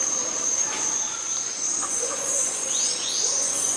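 Rainforest ambience: a steady high-pitched insect drone, with scattered faint bird calls, including two quick sweeping calls about three seconds in.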